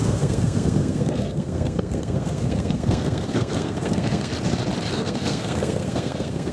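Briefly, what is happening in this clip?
Strong gale-force wind buffeting the microphone, a dense steady rush.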